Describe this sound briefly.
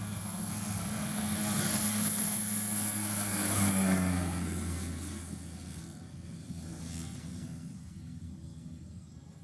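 Cessna 208B Grand Caravan EX's Pratt & Whitney PT6A turboprop engine and propeller at takeoff power, a droning note with a high turbine whine that grows steadily louder as the plane rolls and lifts off.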